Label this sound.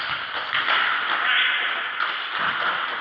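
ball kicks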